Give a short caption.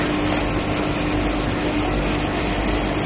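Steady factory machinery noise.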